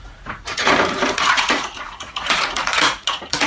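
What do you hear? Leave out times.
Hard plastic washing-machine parts clattering and knocking as they are handled, in uneven bursts with a few sharp clacks.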